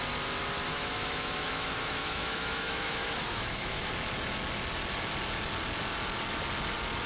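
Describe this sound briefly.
Land-speed racer's engine accelerating hard at full throttle.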